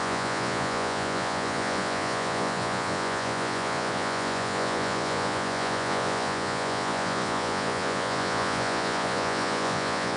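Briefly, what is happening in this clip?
Rocky creek rushing over stones in small rapids.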